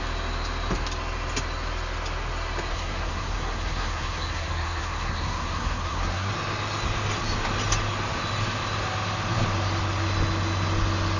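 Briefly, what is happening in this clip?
New Holland TS115A tractor's diesel engine running steadily as it tows a four-bottom moldboard plow, heard from inside the cab.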